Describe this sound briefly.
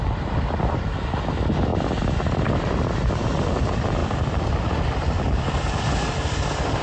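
Wind buffeting the microphone over an outboard motorboat running at speed.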